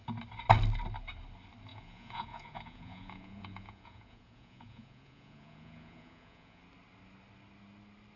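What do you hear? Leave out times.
Clicks, knocks and rattles of seat fittings and gear inside a stationary Ferrari 458 Challenge's cabin as the occupants unbuckle and climb out.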